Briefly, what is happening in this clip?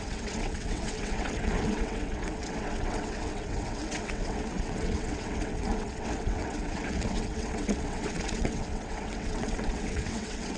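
Mountain bike rolling fast over a leaf-strewn dirt trail: a steady rush of tyres on leaves and ground, with frequent clicks and rattles from the bike over bumps.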